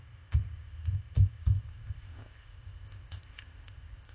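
A few quiet computer mouse and keyboard clicks, bunched between about half a second and two seconds in, then only a faint steady low hum.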